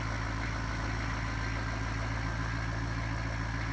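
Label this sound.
diesel engine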